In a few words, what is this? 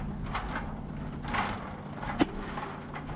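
wind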